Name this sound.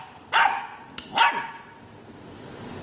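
dog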